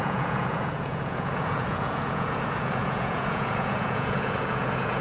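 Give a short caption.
Ram 2500 heavy-duty pickup truck driving on city streets: a steady low engine hum with tyre and road noise.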